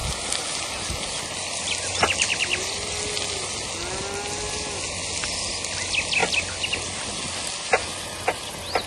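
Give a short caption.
Shredded cabbage sizzling steadily in a wide iron sac pan over a wood fire.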